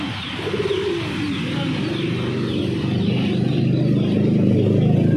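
Domestic pigeons cooing, with low bending calls mainly about half a second in, and faint small-bird chirps above. A steady low engine hum builds through the second half and becomes the loudest sound.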